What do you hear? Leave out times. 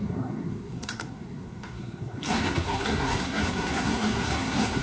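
Came-TV 7500 three-axis gimbal's brushless motors buzzing steadily with a dense set of even tones.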